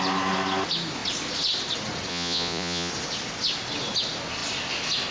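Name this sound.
bird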